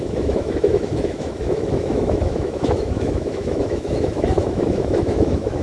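Passenger train running along the track, heard from an open door of a moving coach: a steady rumble of wheels on rails, with a few faint clicks.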